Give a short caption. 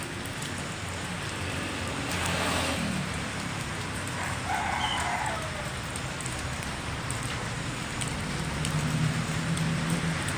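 Steady hiss of light drizzle falling.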